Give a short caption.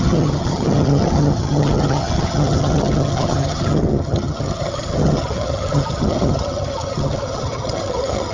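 Wind buffeting the handlebar camera's microphone and tyre rumble over grass and dirt as a Sur-Ron Light Bee X electric dirt bike is ridden fast off-road, with a faint steady whine underneath.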